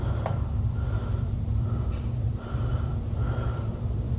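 Steady low hum of workshop background noise, with one faint click about half a second in.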